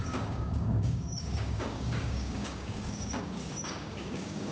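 Steady low mechanical rumble with irregular knocks and brief high squeaks, as of a dark-ride car rolling along its track.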